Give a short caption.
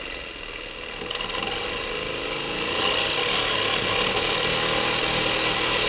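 Reciprocating saw cutting through a roll of galvanized wire hardware cloth, running steadily.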